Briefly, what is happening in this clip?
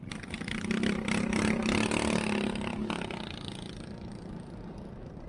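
Motorcycle riding along a town street.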